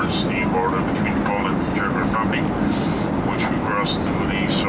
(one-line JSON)
{"title": "Airspace over Hungary - flight info update", "date": "2012-10-04 00:31:00", "description": "the pilot updating the passengers about the flight details in English.", "latitude": "47.72", "longitude": "18.97", "altitude": "443", "timezone": "Europe/Budapest"}